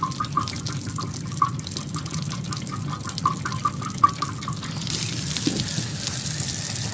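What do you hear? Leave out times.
Water draining out of an RV water heater tank through the open anode-rod port as the tank is emptied for winterizing.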